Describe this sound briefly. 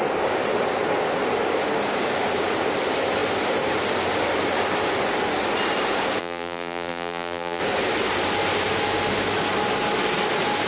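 Slaughter-line machinery running: a steady mechanical din with a few held squealing tones, the sound of metal rolling on rail, typical of an overhead conveyor.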